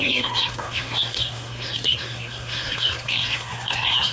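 A flock of young chicks peeping as they forage: many short, high cheeps, each sliding down in pitch, coming in quick clusters. A low steady hum runs underneath.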